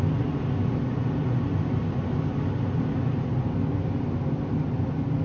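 Steady low machine hum with no sudden sounds.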